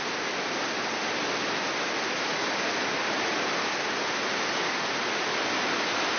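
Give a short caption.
Steady rush of the Köprüçay River in strong winter flow, white water churning over rapids.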